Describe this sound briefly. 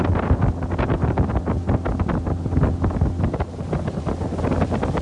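Small boat's outboard motor running steadily under way, a constant low hum.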